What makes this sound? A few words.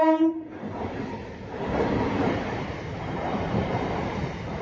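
train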